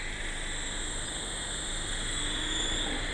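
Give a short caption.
Electric motors and coaxial rotors of a GT Model QS8006 RC helicopter running with a steady high whine as it hovers low on its training gear.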